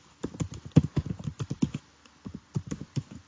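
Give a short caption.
Typing on a computer keyboard: a quick run of key clicks, broken by a couple of short pauses.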